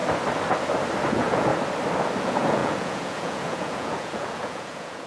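Lava fountain spattering from Kilauea's west vent spatter cone: a steady rushing, rumbling noise that fades out toward the end.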